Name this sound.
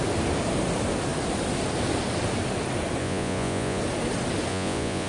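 ocean waves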